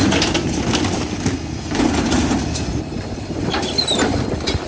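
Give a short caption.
Faun Rotopress refuse lorry running steadily at the kerb, with the clatter and knocks of plastic wheelie bins being hooked onto the rear bin lifter, tipped and wheeled over the road.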